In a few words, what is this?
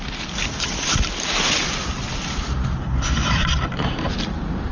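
foliage rustle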